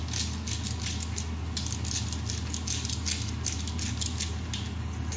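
Hand pepper mill being twisted over a wok, grinding peppercorns in rapid crunchy clicks, about four or five a second, that thin out near the end. A steady low hum runs underneath.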